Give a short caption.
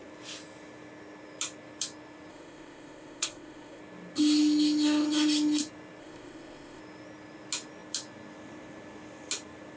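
Orcinus 3D printer running quad gantry leveling.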